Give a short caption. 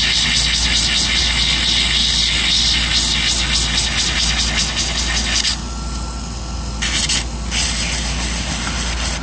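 Electric nail drill with a flat-edged metal bit grinding the nail around the cuticle.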